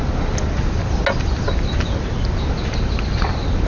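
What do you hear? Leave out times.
Fingers pulling the seeds and wet pulp out of a ripe cucumber onto a metal tabletop.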